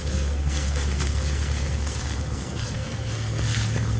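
Plastic wrap (cling film) being handled and folded around dyed hair with gloved hands: faint, irregular crinkling and rustling over a steady low hum.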